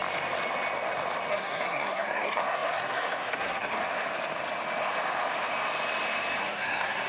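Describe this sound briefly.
Mil Mi-2 helicopter hovering, its rotor and twin turboshaft engines making a loud, steady din with a high whine that drifts slightly in pitch.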